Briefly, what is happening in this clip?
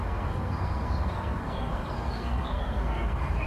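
Distant city traffic as a steady low rumble.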